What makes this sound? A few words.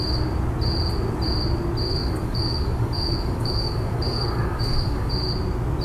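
cricket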